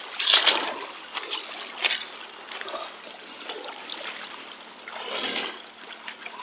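Feet wading through shallow water: irregular splashes and sloshing, the loudest about half a second in.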